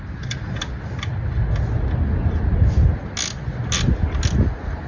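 Hand ratchet clicking as the 14 mm idler pulley bolt is undone, with single sharp clicks about every half second, faint at first and louder in the second half.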